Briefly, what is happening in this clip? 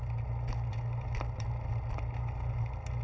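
Bicycle ride heard through a handlebar-mounted GoPro Hero 4 in its housing: a steady low rumble of tyre and handlebar vibration.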